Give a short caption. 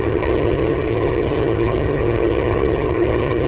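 Steady wind rush and road rumble on a road bike's handlebar-mounted action camera while riding.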